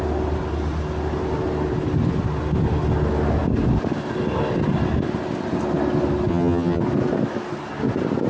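Wind gusting on the microphone outdoors, in irregular low buffets that start about two or two seconds in, over a low steady background rumble.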